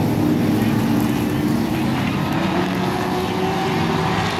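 Racing trucks' engines running as they circle a short oval track: a loud, steady drone of several engines at once.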